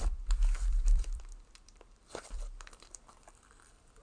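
Thick green clay butter slime squished and stretched by hand, giving a run of small crackles and pops in the first second and a half and one more about halfway, then going faint as it is pulled slowly.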